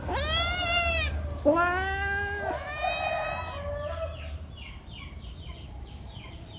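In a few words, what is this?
cat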